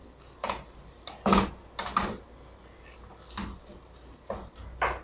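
Wooden spatula stirring corn kernels, mushrooms and tuna in a stainless steel pot. It makes short, uneven scrapes and knocks against the pot, roughly one every half second.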